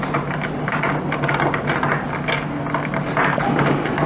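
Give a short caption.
Hand screwdriver driving small metal screws into a plastic PC case front panel: irregular ticks, clicks and scraping, with a few louder knocks, over a steady low hum.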